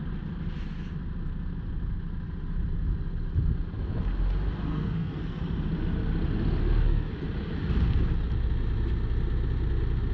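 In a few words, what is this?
truck engine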